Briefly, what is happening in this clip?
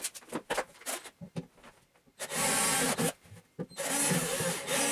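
Cordless drill with a large bit boring into an OSB panel, making a starting hole for a jigsaw blade. Scattered knocks of handling come first.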